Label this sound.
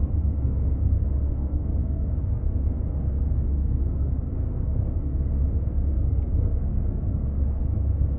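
car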